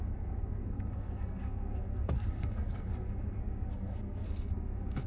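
Steady low rumble of a parked Mazda 3 running, heard inside the cabin, with a sharp click about two seconds in and a few faint ticks.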